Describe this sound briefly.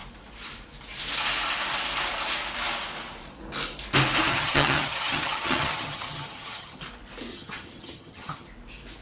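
Dry grain poured in several rushes, rattling down onto the floor of a glass tank.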